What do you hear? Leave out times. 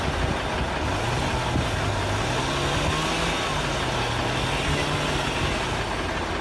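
A log sawmill's motor running steadily.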